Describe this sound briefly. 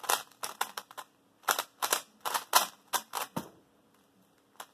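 A 3x3 speed cube's layers being turned fast by hand.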